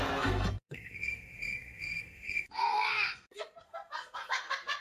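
A high, steady chirping tone pulsing about two to three times a second for nearly two seconds, then a short falling cry and a run of quick laughing bursts.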